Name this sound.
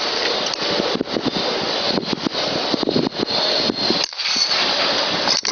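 air rifle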